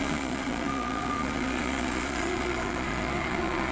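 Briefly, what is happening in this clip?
New Holland LS190 skid steer's diesel engine running steadily at working revs as the machine drives and pushes dirt with its bucket, the engine note wavering slightly.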